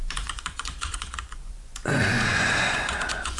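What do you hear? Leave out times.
Computer keyboard typing: a quick run of keystrokes entering a search into the web browser's find bar.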